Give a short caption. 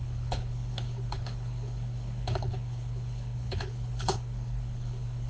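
Computer keyboard being typed on: irregular key clicks coming a few at a time with short pauses between, over a steady low electrical hum.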